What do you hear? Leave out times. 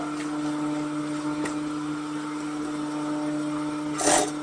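Sewing machine running: a steady motor hum, broken by about a dozen short, louder bursts as it stitches the seam.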